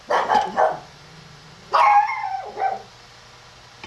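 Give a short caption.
Dogs barking in short bursts.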